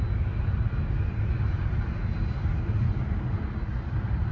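Jet engine noise from a landing jet rolling out on the runway: a steady, heavy rumble with a faint high whine above it.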